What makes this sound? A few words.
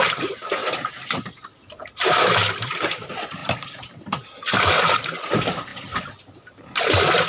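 water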